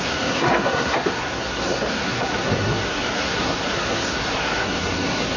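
Industrial wood-processing machine cutting a squared timber beam as it feeds through. The machine runs with a steady hum and a thin whine, with a few louder crackles of wood being cut, the strongest about half a second in.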